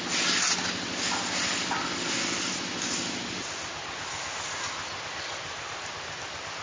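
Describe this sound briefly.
Hands scraping and smoothing wet cement render, over a steady hiss of forest ambience.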